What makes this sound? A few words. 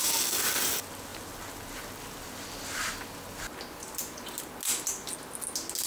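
crawfish shell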